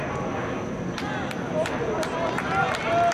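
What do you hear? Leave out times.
Shouting voices of soccer players and the sideline calling out across the field during play, over a steady outdoor background, with a few sharp knocks.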